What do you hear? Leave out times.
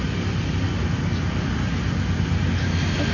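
Steady low engine hum with an even hiss over it.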